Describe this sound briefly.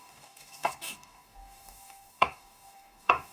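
Kitchen knife chopping through soft tapioca pearl dough and knocking on a wooden cutting board.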